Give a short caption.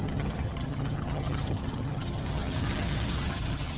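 Suzuki Jimny Sierra driving on a gravel forest road: engine running under a steady low rumble, with tyres knocking and crunching over stones and ruts.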